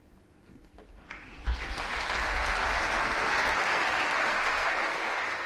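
Audience applauding: the clapping starts about a second in, swells quickly to a dense, steady applause, then fades out near the end.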